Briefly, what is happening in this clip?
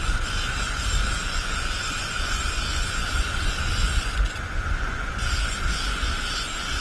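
Steady rush of wind and wake water at the stern of a sailing boat under way, with a constant high-pitched whine.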